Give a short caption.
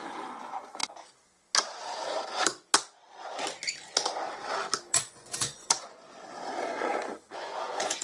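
A fingerboard rolling and doing tricks on a wooden tabletop and a square metal rail.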